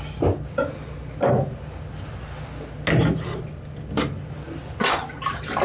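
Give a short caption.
Water splashed by hand from a tray onto a clamped whetstone, landing in irregular splashes and drips.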